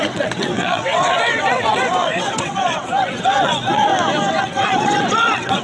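Many overlapping voices of players and onlookers at a soccer match shouting and calling out across the field, none of it clearly made out.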